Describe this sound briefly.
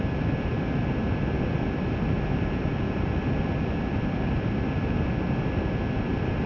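Electric motor and propellers of a small remote-controlled aircraft running steadily in flight, picked up by its on-board camera: a constant high whine over a dense rush of wind and propeller noise.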